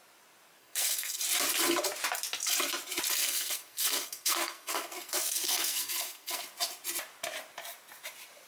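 Dense crackling and crinkling of a dry, brittle food ingredient and its plastic packaging as it is tipped and pressed into a clear plastic storage jar. It starts suddenly about a second in and thins out toward the end.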